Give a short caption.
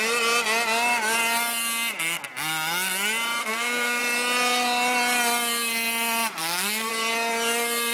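HPI Baja 5T RC truck's 26cc two-stroke engine with a DDM v2 tuned pipe, revving hard.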